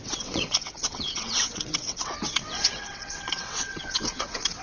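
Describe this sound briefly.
Close-up eating sounds of a man eating rice and pork curry by hand: chewing and wet lip-smacking, with many quick sharp smacks and clicks. Short animal calls, likely chickens, are heard in the background.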